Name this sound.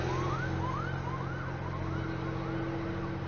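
siren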